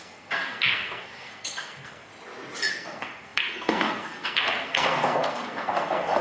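Pool balls being played on a pool table: sharp knocks of the cue striking the cue ball and balls clicking against each other, with duller thuds, several times.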